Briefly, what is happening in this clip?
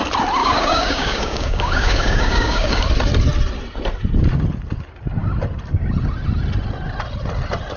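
Brushless electric motor and drivetrain of a Traxxas Rustler 4x4 VXL RC stadium truck whining up and down in pitch as the throttle is worked.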